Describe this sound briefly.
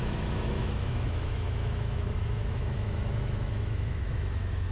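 Motorcycle engine running on the move, its pitch rising and falling several times as it accelerates and eases off, over a steady heavy low rumble.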